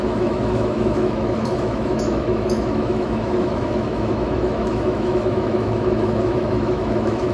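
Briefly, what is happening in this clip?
A steady hum and hiss, like a small appliance or fan running, holding level throughout.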